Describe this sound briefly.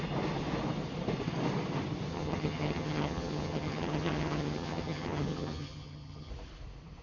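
JR Freight EF210-901 electric locomotive and its train of Koki container wagons passing at speed.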